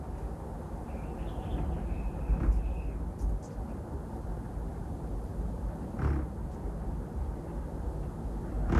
Storm Eunice from Open Window with Rattling Fluttering Roof Foil
Processed with compressor, limiter and EQ in Ableton Live 11.1, to make the sound fuller and more realistic.
In February 2022, storm Eunice blew across Europe, incl. here in the southern Limburg province of the Netherlands. Recorded from a room in a house, near a partly opened (tilted) window. A defining sound is the rattling, fluttering noise of a loosened foil underneath roof tiles.
wind, cyclone, gusts, storm-eunice, climate, open-window